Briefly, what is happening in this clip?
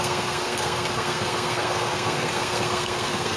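Steady machine hum and hiss, like a cooling fan running, with a constant low tone under it and a few faint ticks.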